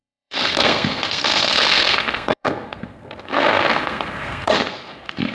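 Consumer aerial fireworks going off: a few sharp bangs, then two long spells of dense crackling from the bursting stars, each lasting about two seconds. The sound cuts off suddenly at the end.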